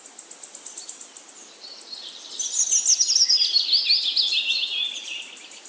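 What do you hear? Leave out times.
Birds singing and calling.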